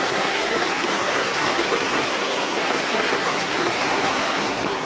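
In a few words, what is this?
stream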